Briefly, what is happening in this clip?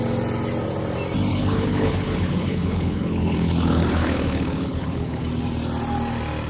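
Piaggio Ciao mopeds' small two-stroke engines running as the mopeds pull away and ride off, the engine note shifting up and down several times.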